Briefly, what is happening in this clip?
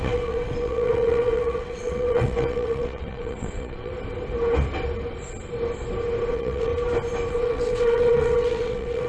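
Joshin Electric Railway 7000-series electric train running, heard from inside the car: a steady mid-pitched hum over the low rumble of the wheels, with scattered knocks from the wheels on the track.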